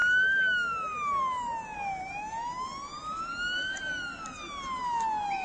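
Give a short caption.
Emergency vehicle siren on a slow wail.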